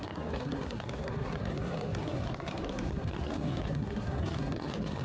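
Strong wind buffeting the microphone over the wash of surf breaking on a rock jetty: a loud, steady rush with frequent crackles.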